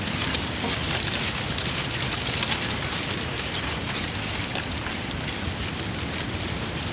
Castiglione del Lago, Perugia, Italien - Via Belveduto, Castiglione del Lago, Perugia - Wind in the cornfield, some sounds from a building lot
Via Belveduto, Castiglione del Lago, Perugia - Wind in the cornfield, some sounds from a building lot.
[Hi-MD-recorder Sony MZ-NH900 with external microphone Beyerdynamic MCE 82]
Perugia, Italy, 23 September 2013